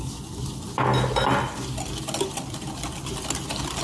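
Wire whisk stirring brown sugar into beaten eggs and oil in a glass mixing bowl. It strikes the bowl sharply twice about a second in, then keeps going with lighter taps and scrapes against the glass.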